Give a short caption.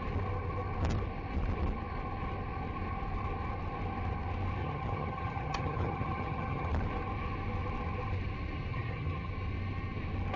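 Steady rush of wind and tyre rumble from a bike descending an asphalt mountain road at about 50 to 70 km/h, picked up by the action camera's microphone, with a few sharp clicks.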